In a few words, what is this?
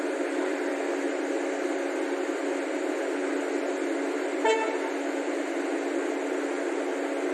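train horn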